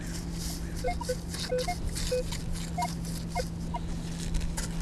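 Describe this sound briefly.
Minelab Equinox 600 metal detector in 5-tone mode giving short beeps at several different pitches as the coil sweeps over targets, over a steady low hum.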